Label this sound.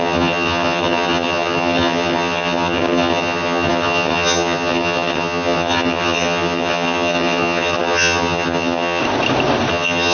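washing machine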